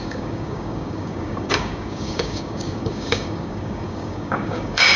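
Soft taps and knocks of kitchenware, then one sharp clink with a short ring near the end, the loudest sound.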